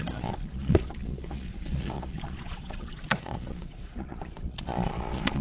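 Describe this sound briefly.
Kayak on the water: water splashing and sloshing around the hull, with scattered sharp clicks and knocks of gear being handled.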